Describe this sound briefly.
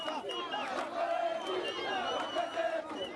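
A large, loud crowd of football fans, many voices calling out at once and overlapping with no break.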